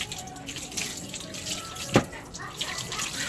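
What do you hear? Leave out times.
Water splashing and pouring over a dog being washed by hand from a drum and dipper, with a few sharp knocks.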